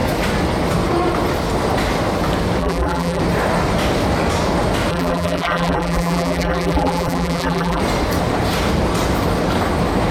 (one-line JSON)
{"title": "budapest, deli palyaudvar, metro station, ticket office", "date": "2010-02-12 18:56:00", "description": "at the ticket office of the metro station nearbye an escelator - distant traffic noise\ninternational city scapes and social ambiences", "latitude": "47.50", "longitude": "19.02", "altitude": "128", "timezone": "Europe/Berlin"}